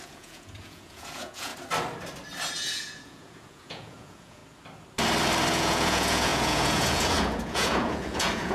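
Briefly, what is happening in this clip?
Scattered knocks and clicks of tools being handled.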